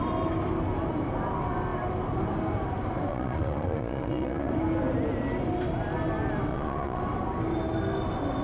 Soundscapes > Urban
Loud India (Flower Please) Uttranchal India Rishikesh Swargashram
Hinduism, bells, Hindu